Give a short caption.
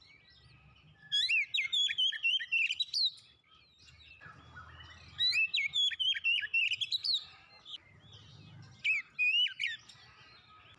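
Oriental magpie-robin singing.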